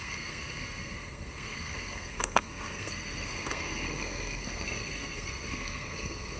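Steady low hiss of outdoor background noise with faint high steady tones, broken by two sharp clicks close together about two and a half seconds in.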